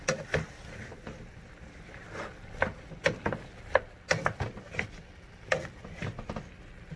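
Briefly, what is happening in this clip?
Wooden spoon stirring chunks of yellow squash and peppers in a stainless steel pot, with irregular knocks and scrapes of wood against the metal and the vegetable pieces shifting.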